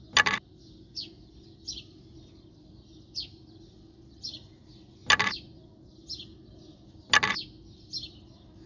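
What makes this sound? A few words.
toy tractor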